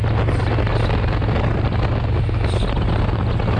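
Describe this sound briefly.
Harley-Davidson touring motorcycle's V-twin engine running at a steady cruise, with wind buffeting the microphone.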